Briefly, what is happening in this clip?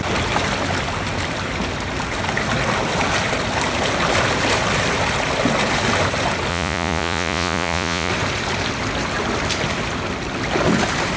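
Creek water pouring over a concrete weir, a steady rushing.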